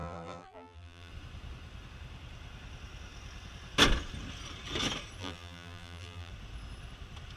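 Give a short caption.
Motorcycle engine running at low speed in traffic.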